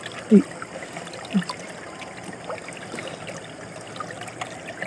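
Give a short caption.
Shallow stream water flowing and trickling steadily past rocks along the bank.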